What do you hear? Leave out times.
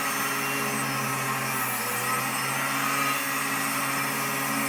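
Electric angle grinder running with its disc against a steel bar: a steady motor hum under the continuous scraping grind of the disc on metal.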